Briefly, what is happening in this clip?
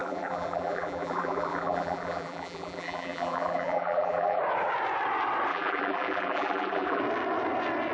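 CF-188 Hornet (CF-18) fighter's twin jet engines running in afterburner during a fly-past: a loud, continuous roar.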